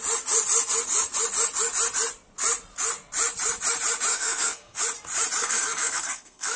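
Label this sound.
servo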